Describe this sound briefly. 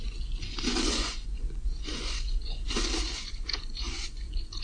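A crisp snack being bitten and chewed close to the microphone.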